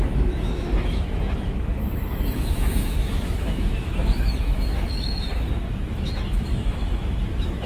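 Passenger train coaches rolling slowly past with a steady low rumble. Many short bird chirps run over it.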